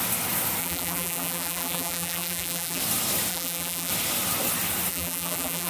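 Shower running: a steady hiss of spraying water.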